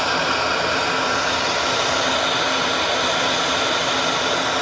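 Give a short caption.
Oxygen-gas lampworking torch burning with a steady hiss while a glass bead on a rod is melted in its flame.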